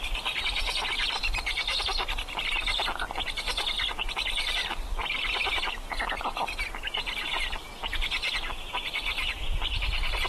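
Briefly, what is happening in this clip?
Birds chirping steadily, a dense run of high calls through the whole stretch.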